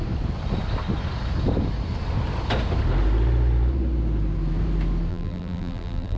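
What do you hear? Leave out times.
Safari jeep driving over rough ground.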